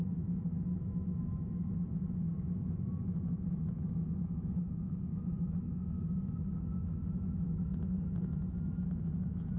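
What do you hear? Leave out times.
Cabin noise of an Airbus A380-841 taxiing: a loud, steady low rumble from its Rolls-Royce Trent 970 engines and the airframe. A faint engine whine slowly rises in pitch throughout.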